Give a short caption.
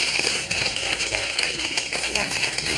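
Many people applauding together: a dense, steady clatter of hand claps.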